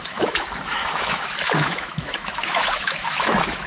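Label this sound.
water splash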